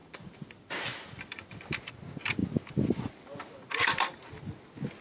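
Metallic clicks and clacks of a bolt-action rifle, a sporterized 1903-A3 Springfield, as its bolt is worked to load a round. A quick run of three sharp clacks about four seconds in is the loudest.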